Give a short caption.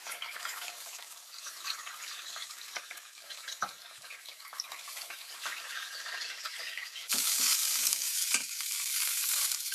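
Flour-dredged chicken breast pieces sizzling as they brown in hot olive oil in a pan on medium-high heat.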